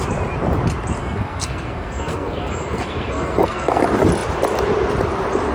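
Skateboard wheels rolling over rough concrete, a steady low rumble with a few sharp clacks a little past the middle.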